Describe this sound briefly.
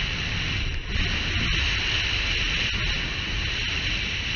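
Wind buffeting the camera microphone and skis hissing over groomed snow during a fast downhill run.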